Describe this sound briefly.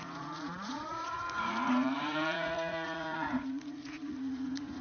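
Charolais heifers mooing: several long, overlapping calls that rise and fall in pitch.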